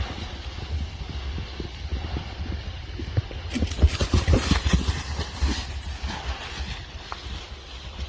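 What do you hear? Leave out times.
Hoofbeats of a herd of horses running on grass pasture.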